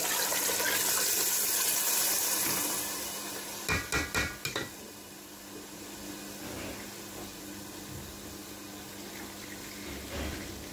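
Chicken stock pouring from a plastic container into a pot of chickpeas and masala, a splashing hiss for about three to four seconds that fades. About three and a half seconds in comes a quick run of sharp knocks, then a low steady background hiss.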